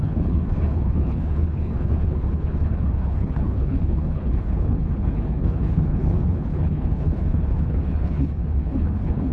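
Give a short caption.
Covered hopper cars of a freight train rolling past at steady speed: a continuous low rumble of steel wheels on rail with a few faint clicks over the rail joints, heard from inside a car's cabin.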